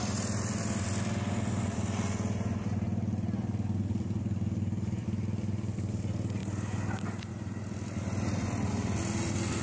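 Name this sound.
racing car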